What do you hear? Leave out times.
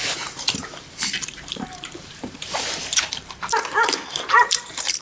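Close-miked eating: biting, chewing and crunching of food in quick wet clicks.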